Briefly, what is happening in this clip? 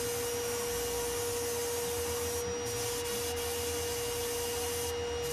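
Sandblasting gun in a blast cabinet stripping a metal part.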